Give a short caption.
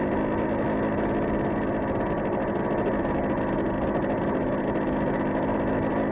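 Yamaha RS100T's 100cc single-cylinder two-stroke engine running as the motorcycle rides along.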